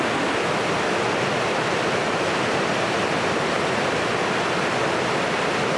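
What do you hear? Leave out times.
White River Falls, a large waterfall, pouring: a loud, steady, even rush of falling water.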